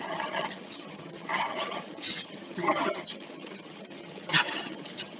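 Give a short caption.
Graphite pencil scratching on paper in irregular strokes, mostly short with a few longer ones, faint.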